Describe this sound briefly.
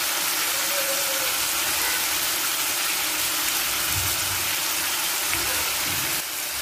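Chicken breast pieces frying in oil in a nonstick pan, a steady sizzle.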